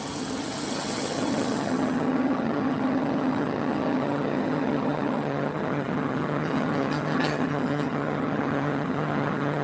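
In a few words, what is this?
hammer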